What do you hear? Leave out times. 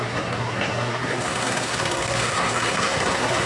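Diesel engines of heavy track-work equipment running, with a steady low hum and irregular metallic clanks and knocks.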